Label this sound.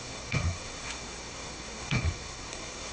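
thermostat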